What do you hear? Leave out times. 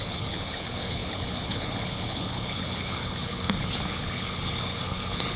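Passenger cars of a Union Pacific train rolling slowly past on the rails, with a steady rumble and a steady high-pitched wheel squeal that slowly fades.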